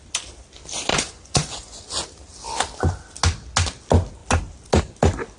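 Hatchet striking an old weathered wooden board: a fast, irregular series of sharp knocks, more than a dozen, starting about half a second in, as the board is chopped and broken apart.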